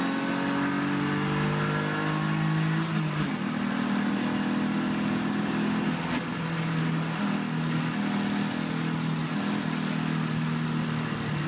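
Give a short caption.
BMW E46 325ti Compact's 2.5-litre straight-six, heard from inside the cabin, pulling hard with its note climbing under throttle and dropping back in steps at gear changes and on braking, again and again through a lap of a wet track.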